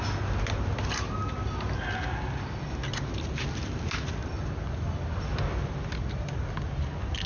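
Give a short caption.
Pliers twisting and working thin wire against a plastic crate.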